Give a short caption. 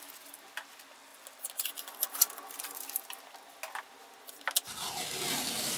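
Paper masking tape and masking paper being peeled off a freshly painted steel anvil top and crumpled by hand: irregular crackling and rustling.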